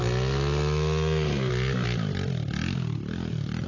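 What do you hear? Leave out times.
Honda CRF100F pit bike's single-cylinder four-stroke engine revving unevenly as it pulls up a muddy trail.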